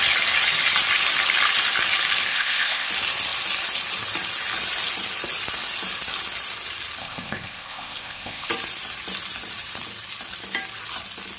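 Wet spice paste of onion, tomato, garlic and ginger sizzling in hot mustard oil in a kadai, stirred with a wooden spatula. The sizzle is strongest at first and slowly dies down, with scattered crackles and spatula scrapes in the latter half.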